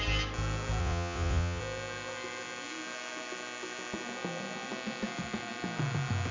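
A die grinder's carbide burr cutting steel briefly, stopping about half a second in. Then the steady electric hum of a TIG welding arc on a rusted GM engine oil pan, with a few faint crackles near the end.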